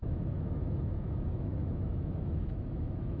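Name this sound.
car interior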